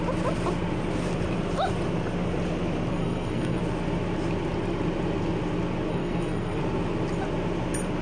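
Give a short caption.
German Shepherd puppies, six weeks old, chewing and tearing at raw meat.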